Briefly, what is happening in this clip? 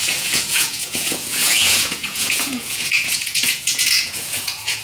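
Paper banknotes rustling and crinkling as they are folded, handled and pushed into the slot of a piggy bank, with scattered small clicks and taps.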